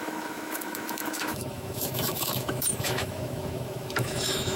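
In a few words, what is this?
spatula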